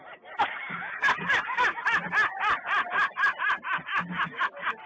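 A man laughing hard and without stopping, in rapid, even bursts of about five a second, high in pitch.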